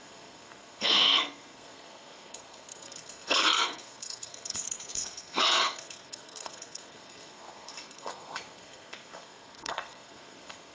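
A dog giving three short breathy huffs about two seconds apart, with faint clicks between them.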